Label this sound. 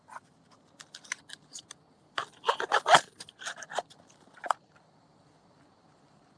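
clicks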